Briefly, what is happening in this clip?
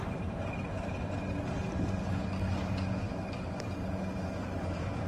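Diesel switcher locomotive running as it moves along the track.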